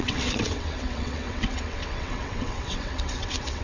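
Low, steady rumble of a car idling, heard from inside its cabin. A single sharp click comes about half a second in.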